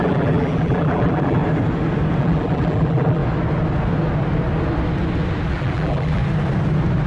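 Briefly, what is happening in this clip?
Boeing 747's four jet engines passing low overhead: a loud, steady rumble with a droning hum, slowly fading.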